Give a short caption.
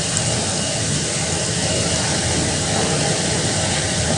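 Lentil-batter Mysore vadas deep-frying in hot oil in a pan: a steady sizzle, with a few faint ticks as a spatula turns them.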